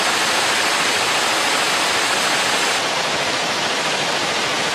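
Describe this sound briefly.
Suppressed belt-fed light machine gun firing one long continuous full-auto burst, the shots running together into a steady, unbroken noise. The sustained fire is overheating and destroying the suppressor, which glows red-hot.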